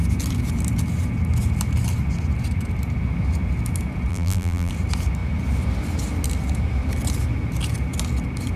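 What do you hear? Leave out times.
Crisp crackles and rustles of a paper dollar bill being folded and creased by hand. Beneath them there is a steady low hum and a faint high whine.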